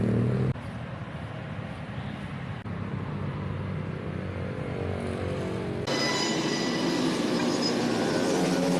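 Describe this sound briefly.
Street traffic on a city road, cars and motorbikes passing with their engines running.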